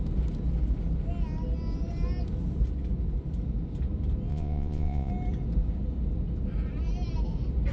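Steady low rumble inside an Airbus A320neo passenger cabin, from the engines and airframe, with a faint steady hum over it. Faint voices of other passengers come and go over the rumble.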